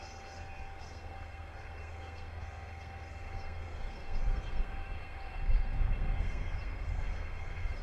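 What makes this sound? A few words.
level crossing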